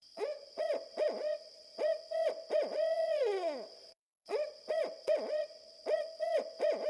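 Barred owl hooting in its 'who cooks for you, who cooks for you-all' rhythm: two phrases of short hoots, each ending in a long drawn-out hoot that falls away in pitch.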